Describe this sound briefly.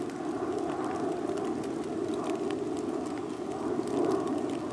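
Steady outdoor background noise, a rushing hiss with no words over it, with many faint scattered ticks and crackles.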